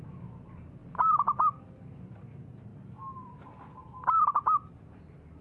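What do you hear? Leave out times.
Zebra doves cooing.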